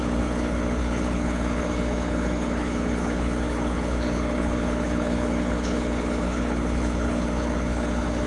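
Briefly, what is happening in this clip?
Aquarium equipment's steady electrical hum, low and unchanging, with a faint hiss above it.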